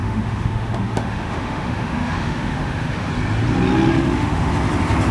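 Steady low rumble of idling road vehicles and a distant passing container freight train, with a louder engine hum swelling from about three seconds in.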